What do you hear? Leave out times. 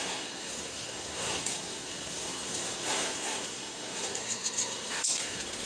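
Caged budgerigars chirping.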